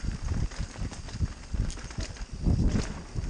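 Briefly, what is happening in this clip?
Mountain bike descending a dirt singletrack at speed, heard from a helmet-mounted camera: a rumbling of tyres and frame over the rough ground, broken by irregular thumps as the bike hits bumps.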